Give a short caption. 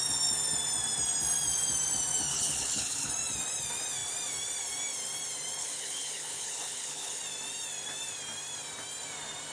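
Candy front-loading washing machine spinning its drum.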